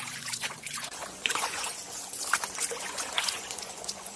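Massed chatter of a large bird flock, thought to be a few thousand common starlings in a tree: a dense, continuous scatter of short calls and clicks. It is mixed with the splashes of a kayak paddle.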